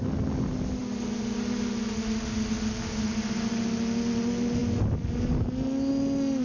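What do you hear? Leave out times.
Camera drone's motors and propellers buzzing steadily in flight, the pitch wavering up and down as it manoeuvres, with wind rushing over the microphone.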